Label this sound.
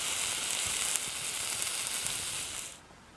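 sizzling sausage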